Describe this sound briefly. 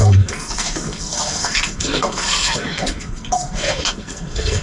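Spoons and dishes clinking and scraping in quick, irregular short knocks, as people eat from their plates.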